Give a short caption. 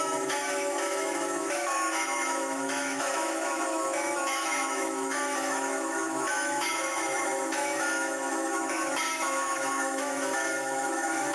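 Several large bronze church bells swinging and ringing together, heard loud from inside the belfry, their strokes overlapping into a steady, dense clanging with long ringing overtones.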